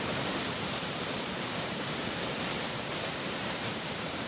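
A 60-to-70-foot waterfall pouring onto rocks: a steady, even rush of falling water with no let-up.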